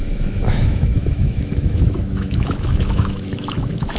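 Wind rumbling on the microphone while a spinning reel is wound in against a hooked perch, with faint scattered clicks in the second half.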